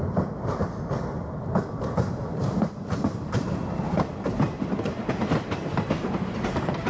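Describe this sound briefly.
Passenger train cars, a caboose and coaches, rolling past close by, with a steady low rumble and an uneven run of sharp clicks from the wheels passing over rail joints.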